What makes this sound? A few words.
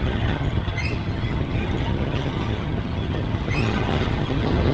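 freight train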